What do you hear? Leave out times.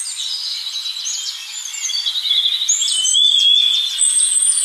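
Several songbirds singing, with overlapping chirps, whistles and trills.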